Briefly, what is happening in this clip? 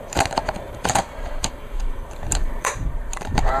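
Scattered sharp clicks and knocks of an 18–55 mm zoom lens being fumbled against a Canon EOS Rebel T3i's lens mount, not yet seated.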